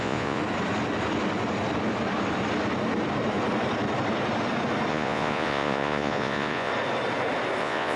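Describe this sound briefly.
A formation of Chinook tandem-rotor helicopters passing overhead together, making a dense, steady rotor and engine drone. Voices are heard over it.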